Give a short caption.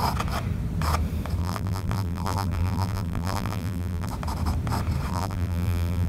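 Pencil sketching on a stretched canvas: faint, short scratchy strokes in irregular clusters.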